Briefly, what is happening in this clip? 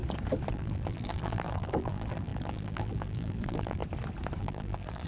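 Water lapping and slapping against the hull of a small wooden boat in irregular little splashes, over a steady low wind rumble on the microphone.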